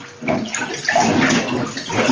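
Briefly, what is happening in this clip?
A baby splashing and slapping the water in a bathtub with its hands: irregular splashes.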